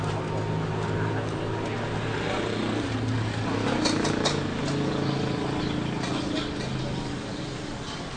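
City street at night: a steady low hum of vehicle traffic mixed with the chatter of passers-by, with a few light clicks about halfway.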